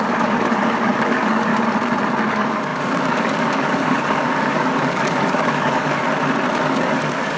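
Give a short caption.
Kadıoğlu CKS80 walnut huller running: its electric motor spins the perforated grater drum as walnuts tumble and scrape against the rasp under a water spray, stripping their green hulls. The sound is steady.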